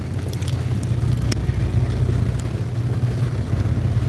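Fishing boat's engine running steadily, a low even hum, with a few faint clicks over it.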